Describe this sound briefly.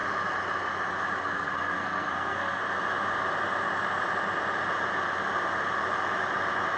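Aerocruiser SA-1100 hovercraft running steadily across open water.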